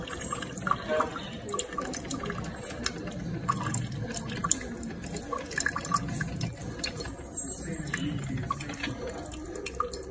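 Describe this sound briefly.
Coffee dripping from the spout of a Galanz single-serve coffee maker into a partly filled mug, in many small irregular drips over a steady low hum.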